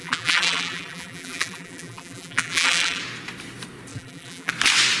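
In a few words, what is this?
magazine pages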